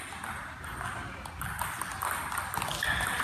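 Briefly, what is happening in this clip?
Table tennis rally: the celluloid-type ball clicking off bats and table.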